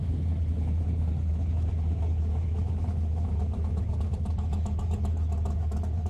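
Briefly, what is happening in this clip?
Classic Chevrolet muscle cars, a first-generation Camaro and a Chevy II Nova, driving slowly past one after another with loud, deep exhaust notes running steadily without hard revving.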